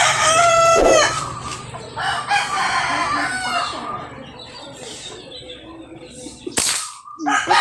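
A rooster crowing, its long call ending about a second in, and crowing again a couple of seconds later. A sharp crack comes about a second in, and a louder one comes near the end.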